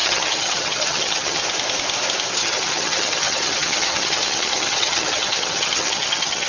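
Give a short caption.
Electromechanical Teletype machine running, a loud, continuous mechanical clatter from its printing and paper-tape mechanisms.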